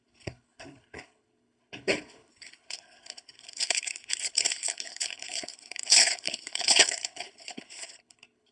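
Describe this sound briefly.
Packaging crinkling and tearing in three bursts as trading-card boxes and packs are torn open and handled by hand.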